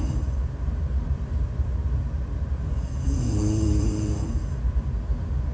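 A person snoring in sleep: a pitched snore that rises and falls trails off at the very start, and another comes about three and a half seconds in, over a constant low rumble.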